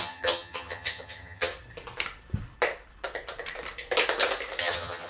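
A string of sharp, irregularly spaced clicks and snaps, with a quick cluster of them about three and a half seconds in.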